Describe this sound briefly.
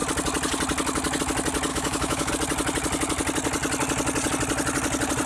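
Single-cylinder stationary diesel engine running steadily, driving a belt-driven tubewell water pump.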